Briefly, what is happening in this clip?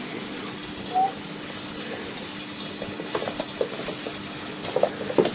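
Kittens scampering and pouncing on a wooden floor.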